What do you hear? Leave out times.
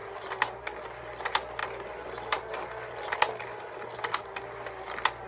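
Motorized children's fishing-game toy running.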